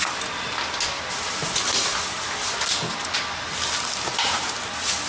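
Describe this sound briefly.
Kitchen handling sounds over a steady background hiss: scattered clicks and taps of metal tongs against a stainless steel container, with the fried chicken set down on a plastic cutting board.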